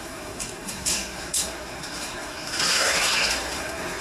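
Solomon Island eclectus parrot moving about on top of its metal cage: a few sharp clicks against the bars, the sharpest about one and a half seconds in, then a brief rustle about three seconds in.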